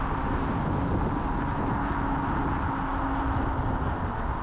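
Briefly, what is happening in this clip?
Kaabo Wolf King GT electric scooter riding at speed.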